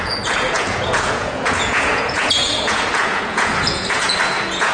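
Basketball game sound in a gymnasium: sneakers squeaking in short high squeals on the hardwood court and the ball bouncing, over voices from players and spectators echoing in the hall.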